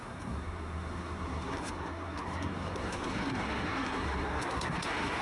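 Wheelchair restraint strap in a wheelchair-accessible van being pulled out by hand: the webbing slides with a building hiss, and its metal fittings click a few times about four and a half seconds in, over a steady low hum.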